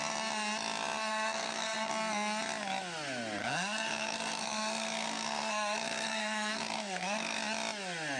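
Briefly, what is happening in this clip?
Two-stroke chainsaws running at high revs while cutting off wooden sticks set in a log. Their engine notes dip and recover again and again as the chains bite into the wood.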